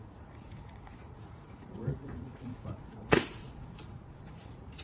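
A single sharp shot from a .22 air rifle about three seconds in, over a steady high-pitched trill of night insects.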